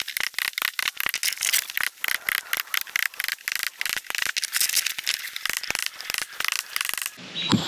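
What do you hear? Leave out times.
Hammer striking a chisel held against a stone, working to split it.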